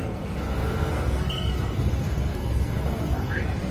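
City street ambience: a steady low rumble of traffic with faint distant voices, a brief high beep about one and a half seconds in, and a short rising chirp near the end.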